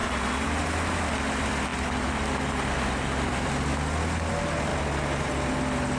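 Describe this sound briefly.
Street traffic noise.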